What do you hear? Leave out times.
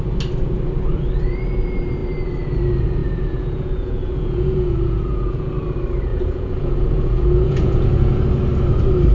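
Inside a Solaris Urbino 8.9 LE city bus under way: its Cummins ISB6.7 inline-six diesel rumbles low while the bus pulls along, with a wavering whine over it and an occasional rattle from the cabin.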